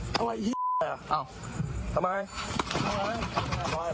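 A brief censor bleep, one steady beep lasting about a quarter second, comes about a second in; all other sound is blanked under it, cutting out a word of a man's speech.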